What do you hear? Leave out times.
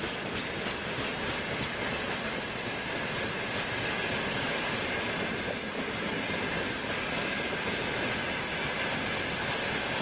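Railway tank wagons of a freight train rolling past close by at speed: a steady loud rumble with wheels clattering over the rail joints and a faint high steady tone.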